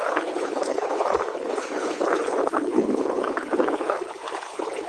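Sea water sloshing and splashing against a boat, a continuous grainy wash of water noise.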